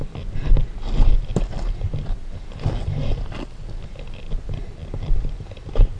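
Boots crunching and scuffing on loose gravel and rock in uneven steps, a person walking about on a rocky dirt trail.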